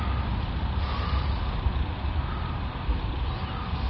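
Steady background noise, a low rumble with a faint even hiss, with no distinct handling knocks or clicks.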